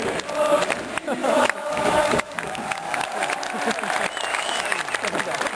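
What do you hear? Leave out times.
A large football supporters' crowd singing a chant in unison, with many hands clapping in rhythm.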